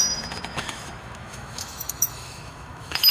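A few light metallic clinks from small shock-mount hardware, steel washers and a nut, being handled, over a low steady background hiss. The clinks are sparse at first and bunch together near the end.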